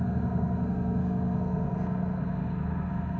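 Air compressor built into a smartphone assembly press running steadily with an even mechanical drone, forced on as air is let out of its tank through the drain valve at the back.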